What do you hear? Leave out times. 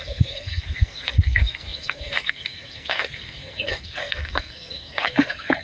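Countryside ambience: scattered short bird chirps and clicks over a steady high insect drone, with irregular soft low thumps of footsteps on a dirt path.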